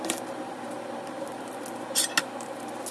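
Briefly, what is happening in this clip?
Kitchen knife peeling and trimming an onion on a plastic cutting board: scattered small clicks and scrapes of the blade and the papery onion skin, over a steady hum.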